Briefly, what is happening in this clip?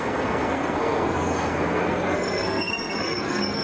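City transit buses driving past at close range, their engines and drivelines running over steady traffic noise.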